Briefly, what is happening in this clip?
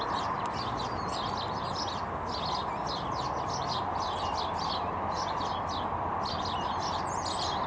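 A moorhen chick peeping.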